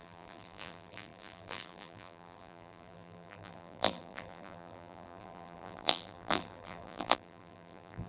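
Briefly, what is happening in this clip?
Homemade slime being poked, squeezed and stretched by hand: scattered sharp clicks, pops and crackles in irregular clusters, with short pauses between them.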